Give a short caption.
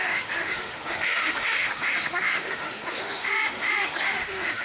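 A flock of ducks calling.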